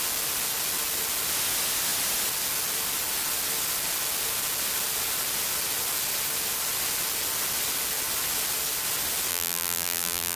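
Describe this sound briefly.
Loud, steady static hiss, brightest in the treble, with a faint steady hum tone underneath.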